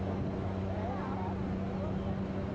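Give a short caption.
Street noise from idling vehicles: a steady low hum with voices wavering in the background.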